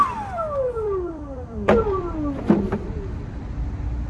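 Leaf blower just switched off, its whine falling steadily in pitch as it spins down, with two sharp clicks partway through.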